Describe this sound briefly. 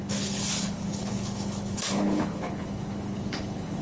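High-voltage arcing from an unballasted microwave oven transformer into a plasma TV panel.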